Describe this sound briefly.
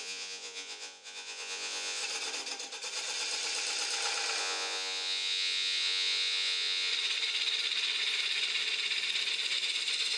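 Bowl gouge cutting into a spinning ash bowl blank on a wood lathe while hollowing out the bowl: a steady, loud hiss and rasp of shavings being peeled off.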